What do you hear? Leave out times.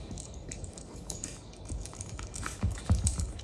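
Two small dogs, a Yorkshire terrier and a toy poodle, play-wrestling on a leather-look sofa: paws and bodies scuffling and scratching on the cushions.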